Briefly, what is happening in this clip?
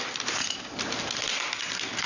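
Plastic blister packaging crackling and being torn open by hand, with repeated clicks and clinks of small metal lock parts knocking together as they are pulled out.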